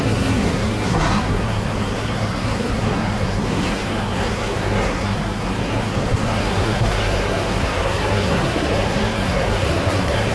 Corso Roma, Serra De Conti AN, Italia - campari at caffé italia
ambience of the wooden walls small bar, people ordering some campari drinks, radio and refrigeration fans on the background.
(xy: Sony PCM-D100)
Serra De Conti AN, Italy